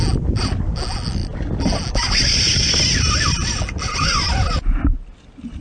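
Spinning reel being cranked close to the microphone, its gears whirring steadily in runs broken by a few short pauses. It stops a little after four and a half seconds in, followed by a single knock.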